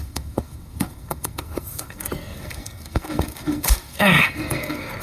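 Hands working at a sealed box to get it open: scattered small taps and clicks, then a sharp snap about four seconds in followed by a brief scraping rustle.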